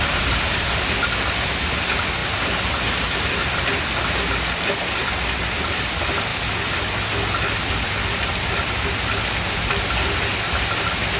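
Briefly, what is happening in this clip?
Steady rain pouring onto wet pavement, with a few sharp drop ticks close by. It eases slightly as it goes on.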